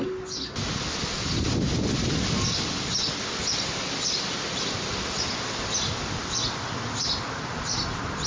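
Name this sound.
house sparrow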